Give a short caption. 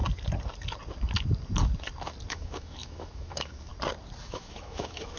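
Chewing and crunching close to a clip-on microphone: a person eating spicy duck larb with crisp raw vegetables, with irregular crunches and bites throughout.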